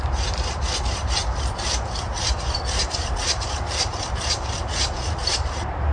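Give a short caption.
Small hand saw cutting through a fallen wooden branch.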